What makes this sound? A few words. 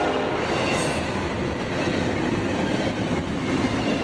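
freight train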